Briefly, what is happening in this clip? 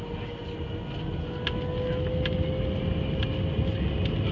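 Airbus A319 jet engines heard from inside the cabin, spooling up to takeoff thrust.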